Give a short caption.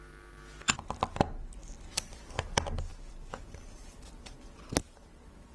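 A steady electrical hum.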